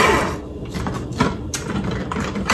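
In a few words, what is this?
spiralizer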